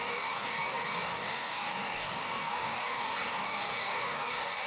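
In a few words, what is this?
hair dryer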